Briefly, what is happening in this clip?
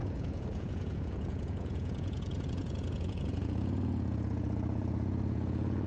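Harley-Davidson Dyna Low Rider V-twin running on the move.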